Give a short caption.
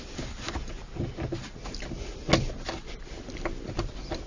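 Two 13mm spanners working a nut and bolt on a handbrake cable: irregular light metallic clicks and scrapes of the tools on the fastener.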